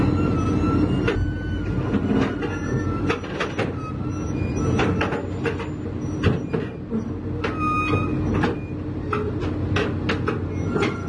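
Komatsu PC200 hydraulic excavator's diesel engine running steadily while the machine crawls onto a truck's steel bed, its steel track links clanking and squealing against the deck in repeated sharp clicks and short squeals.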